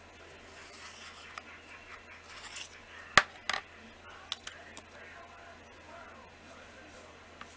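Small hard objects being handled on a work surface: one sharp click about three seconds in, a second soon after, then a few lighter clicks.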